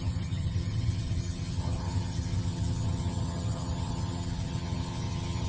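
Airbrush blowing a steady stream of air to push alcohol ink across paper: an even hiss of air over the steady hum of the compressor motor.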